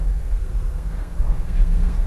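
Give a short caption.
Solaris Tramino S105p tram running on its rails, heard from the driver's cab: a steady low rumble of wheels and running gear with a few faint clicks.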